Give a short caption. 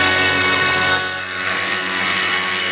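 Stationary thickness planer running, its cutterhead planing a board fed through slowly.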